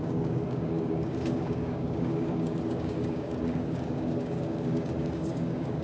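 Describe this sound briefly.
The twin turboprop engines and propellers of an ATR 72-500 airliner, heard inside the cabin as a steady drone of several layered tones while the plane taxis before take-off.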